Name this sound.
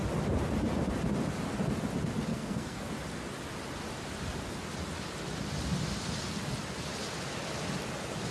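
ambient sound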